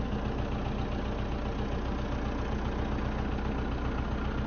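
Farm tractor's diesel engine running steadily, heard up close from the seat, an even low drone.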